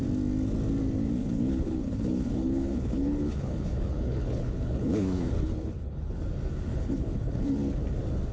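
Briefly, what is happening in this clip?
Enduro dirt bike engine running on a trail, revving up and down continually as the throttle opens and closes.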